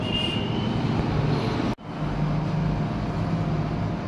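Steady low background rumble like road traffic, with a low hum running through it. It breaks off sharply for an instant about one and a half seconds in, then carries on.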